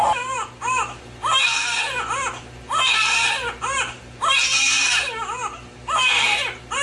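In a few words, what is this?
baby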